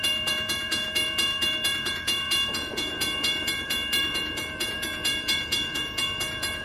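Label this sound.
crossing bell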